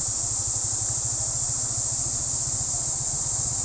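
Loaded logging truck's diesel engine running steadily at low revs, heard close alongside as the truck crawls along.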